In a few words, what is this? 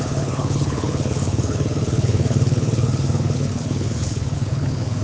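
engine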